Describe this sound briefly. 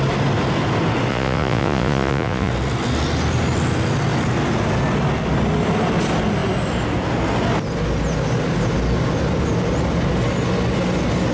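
Diesel semi-truck hauling a loaded sugar cane trailer, its engine running as it drives slowly past.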